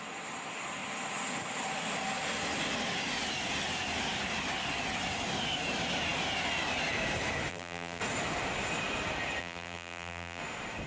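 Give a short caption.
A train passing on the main line.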